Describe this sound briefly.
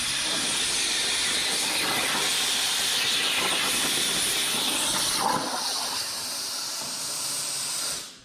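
CNC plasma cutter torch cutting aluminum diamond plate at 40 amps.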